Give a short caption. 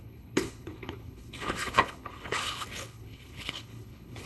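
Glass food-storage containers with plastic snap-lock lids being unpacked from a cardboard box: irregular knocks and clicks of lids and glass against cardboard and each other, with scraping and rustling of the packaging.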